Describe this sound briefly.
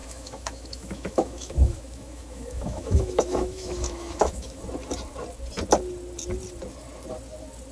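Scattered small clicks and rustles of hands twisting plastic wire nuts onto the spliced cord wires inside an opened hammer drill's housing.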